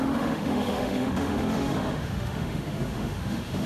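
Street traffic noise, with a vehicle engine running close by and a couple of short clicks.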